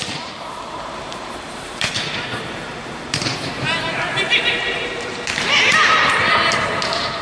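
Volleyball practice in a large gym: about five sharp smacks of volleyballs being passed and hit, the loudest about two seconds in, over players' and coaches' voices calling across the court.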